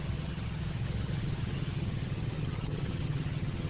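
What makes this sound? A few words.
bird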